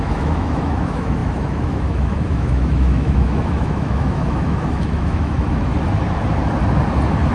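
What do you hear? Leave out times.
Road traffic noise on a city street.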